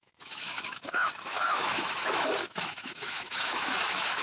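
Bullock eating green fodder: stalks tearing, rustling and crunching as it pulls and chews, with a brief gap a little after the start.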